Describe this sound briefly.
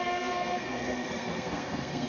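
Indian Railways express of LHB passenger coaches passing close at speed: a steady, loud rush of wheels on rails.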